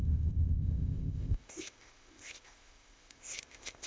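A loud low rumble that cuts off abruptly about one and a half seconds in, followed by large scissors snipping through cloth in several short, crisp cuts.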